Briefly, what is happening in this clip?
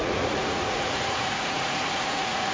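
Train running: a steady, loud rushing rumble.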